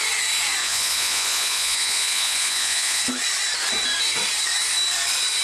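Power drill spinning a 3-inch foam polishing pad against painted sheet metal, buffing in correcting compound. The motor runs steadily with a thin high whine, and a few faint knocks come from the pad and tool about three to four seconds in.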